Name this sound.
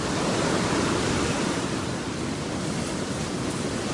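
surf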